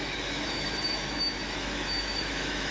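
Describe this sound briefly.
Ex-LMS Jubilee Class three-cylinder 4-6-0 steam locomotive 45596 Bahamas approaching slowly with its train, a steady rumble and hiss with no distinct exhaust beats.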